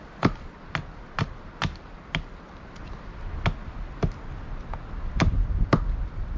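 Axe chopping wood: a run of five sharp blows about half a second apart, then after a short pause another group of blows.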